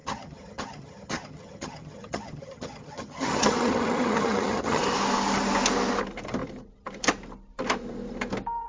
Sound effects > Objects / House appliances
HP Printer - Printing 2
Recorded on TASCAM - DR-05X. My HP printer at home.
HP, print, printer, printing